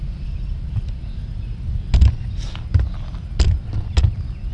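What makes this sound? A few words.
knocks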